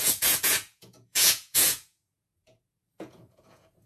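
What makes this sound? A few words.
compressed air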